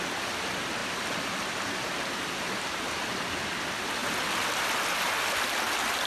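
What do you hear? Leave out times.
Running water of a shallow, rocky forest stream: a steady rush and splash over stones.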